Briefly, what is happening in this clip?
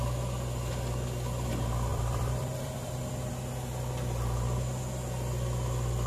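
Diesel engines of an Eicher tractor idling and a JCB backhoe loader running as it digs and loads soil.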